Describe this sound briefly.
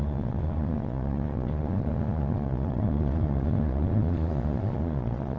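Car engine and tyre noise heard from inside the cabin while driving, a steady low rumble with a hum, and a few light clicks scattered through it.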